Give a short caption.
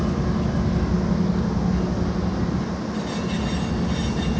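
Freight train rolling across a bridge: a steady rumble and clatter of wheels with faint high squeal.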